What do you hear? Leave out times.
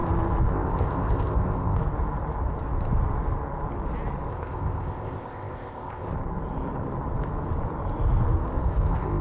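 Wind rushing over the microphone while riding a RadRover 5 fat-tire electric bike, with a steady hum from the tyres and rear hub motor underneath.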